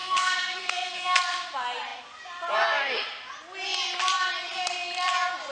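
Group of young girls chanting a cheer in unison, drawing out long words and ending each phrase with a short shout, with a few sharp claps in between. The phrase comes round about every three and a half seconds.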